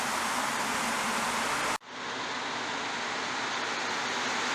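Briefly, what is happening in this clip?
Rubber-tyred Montreal metro trains running in underground stations, a loud steady roar throughout. In the first part a train's motors give a rising whine as it pulls away. After a sudden cut another train comes into a station with a low falling tone.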